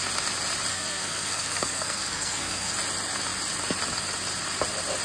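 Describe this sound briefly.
Garlic and onion frying softly in oil with a few light clicks.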